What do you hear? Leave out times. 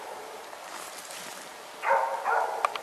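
Norwegian grey elkhound barking in irregular runs of quick, repeated barks, with short gaps between the runs. It is a loose-hunting dog's bay, holding a moose at bay for the hunters.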